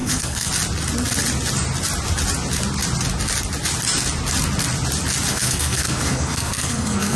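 A 6x6 speed cube's plastic layers clicking and clacking as it is turned fast, in a dense, irregular run of quick clicks.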